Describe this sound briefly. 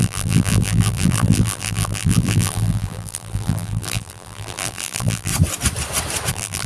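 Saw cutting through santigi (Pemphis acidula) wood in quick, even strokes.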